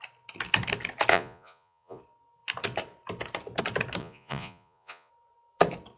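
Typing on a computer keyboard in quick runs of keystrokes with short pauses between, as a short chat message is typed, ending with a single sharper keystroke near the end.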